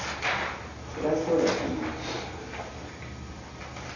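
Meeting-room lull: a brief murmured voice, with a few soft rustles and scrapes of people shifting at the table.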